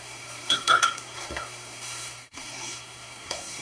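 A few light clinks of a hobby servo against a drinking glass of water about a second in, one ringing briefly, with a faint steady low hum underneath.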